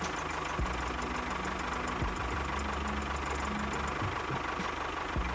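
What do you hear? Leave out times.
Tractor engine running steadily with a low, knocking chug.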